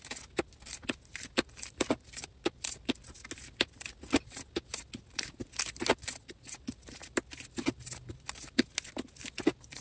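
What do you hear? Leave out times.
Plastic-sleeved photocards being slid out of a binder's clear pocket pages and set down on a table.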